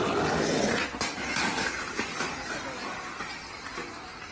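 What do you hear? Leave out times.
A voice cries out as a wooden dock gives way under a person.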